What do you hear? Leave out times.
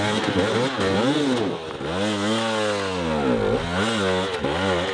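Husqvarna two-stroke enduro dirt bike revving hard on a climb, the engine pitch swinging up and down again and again as the throttle is worked on and off.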